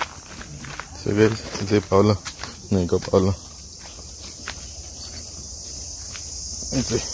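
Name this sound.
footsteps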